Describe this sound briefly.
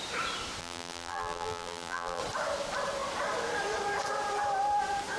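A pack of hunting hounds baying on a wild boar's trail.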